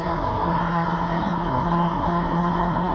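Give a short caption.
Motorcycle engine running under way at cruising speed, heard from the rider's own bike.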